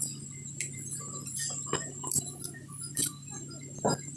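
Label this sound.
metal tools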